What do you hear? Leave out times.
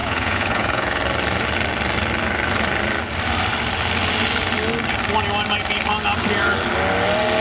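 Several demolition-derby pickup truck engines running and revving together, with a crowd of spectators talking and calling out close by.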